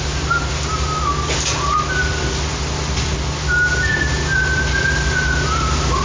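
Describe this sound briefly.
A person whistling a tune: a string of short and held notes that step up and down.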